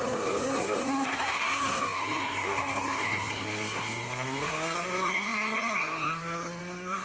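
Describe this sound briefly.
Turbocharged Ford Mustang drag car at high revs with a rising turbo whine.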